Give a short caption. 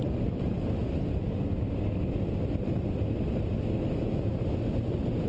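SAAB 900 Turbo SPG's turbocharged four-cylinder engine pulling hard up a hill climb, under a dense rush of wind and road noise.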